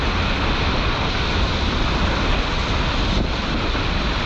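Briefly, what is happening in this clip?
Whitewater rapid rushing and splashing loudly around a kayak and its GoPro camera.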